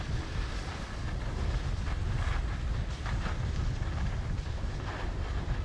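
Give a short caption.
Wind buffeting the microphone as a skier heads downhill, a heavy steady rumble, with the hiss of skis running over packed snow and a few short edge scrapes.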